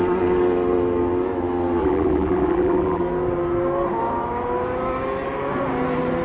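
High-revving road-racing motorcycle engine heard from the roadside as it recedes down the course, its pitch steady at first and then climbing again from about three and a half seconds in as it accelerates.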